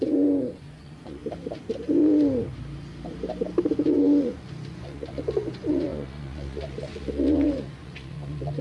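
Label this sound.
pigeon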